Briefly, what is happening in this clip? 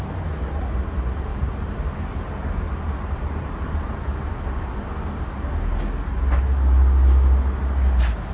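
A Casablanca Wailea ceiling fan, running on a replacement start/run capacitor, heard as a steady whoosh of moving air with a low, uneven rumble.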